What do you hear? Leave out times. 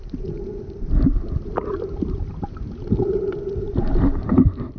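Muffled underwater water noise from swimming while snorkelling: uneven low sloshing and gurgling surges.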